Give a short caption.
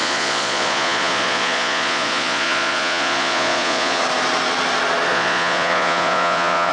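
Handheld electric belt sander running steadily, its belt grinding along a long curved wooden workpiece.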